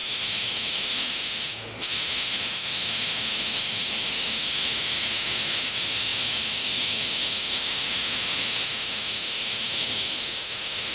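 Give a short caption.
Gravity-feed paint spray gun hissing steadily as it lays clear coat on a bumper.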